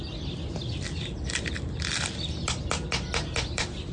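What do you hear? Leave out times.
Hands working a pomegranate over a ceramic bowl: a quick, even run of sharp clicks and taps as the arils are knocked and broken out into the bowl.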